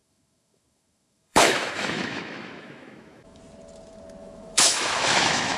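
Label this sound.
shotgun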